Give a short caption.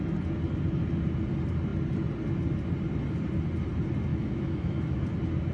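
Steady low rumble of an airliner's cabin noise.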